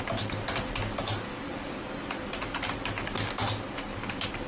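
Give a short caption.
Typing on a computer keyboard: irregular key clicks in short runs.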